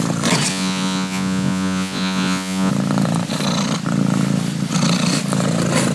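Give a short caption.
Mother cat purring steadily, faint.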